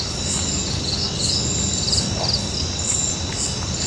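Crickets and other insects chirping: a steady high-pitched trill with repeated short chirps over it.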